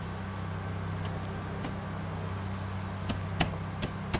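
A few short plastic clicks and knocks about three seconds in, the loudest in the middle, as an aftermarket taillight housing is handled and pressed into place against the car body, over a steady low hum.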